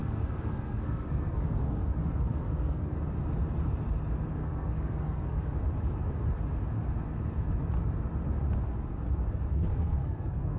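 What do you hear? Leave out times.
Car driving steadily along a road: continuous engine and tyre noise, heaviest in the low end, with a faint steady hum and no sudden changes.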